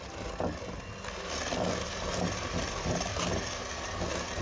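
Electric hand mixer running, its beaters churning butter, sugar and a freshly added egg in a glass bowl, with a few louder knocks.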